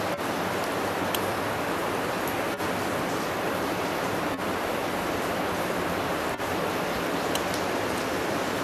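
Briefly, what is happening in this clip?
Steady, even rushing noise outdoors, with a few faint, very short high ticks.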